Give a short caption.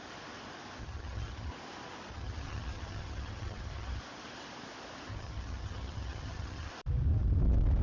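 Heavy rain pouring down, a dense, even hiss.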